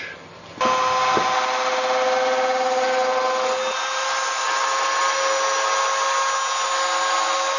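CNC router spindle running steadily with a whine, its bit milling into thin aluminum sheet. It starts about a second in, and a higher whine joins about halfway through.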